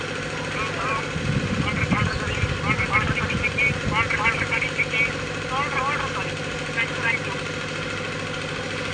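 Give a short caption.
A recorded phone call played back through a Vivo Y91i smartphone's loudspeaker.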